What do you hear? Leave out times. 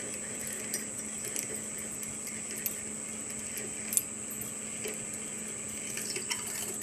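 13-inch South Bend metal lathe running steadily while a half-inch twist drill cuts through aluminium held in a four-jaw chuck, the sharp bit going easily through a drilled pilot hole.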